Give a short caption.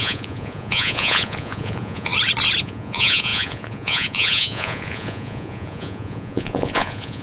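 Kitchen knife sharpened on a honing steel: about five quick scraping strokes of blade on steel.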